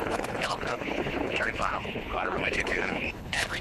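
Piper J-3 Cub's engine running steadily in the cockpit, with a voice talking over it.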